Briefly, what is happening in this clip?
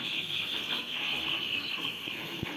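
A big flock of young chicks peeping continuously, many high-pitched chirps blending into one dense chorus.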